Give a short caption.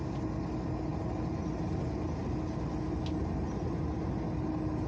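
Steady drone of a truck tractor unit's diesel engine at cruising speed, mixed with tyre noise on wet asphalt, heard from inside the cab.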